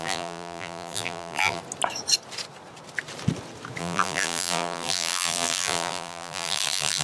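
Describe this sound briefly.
Dry leaf litter crunching and rustling under boots in several irregular bursts.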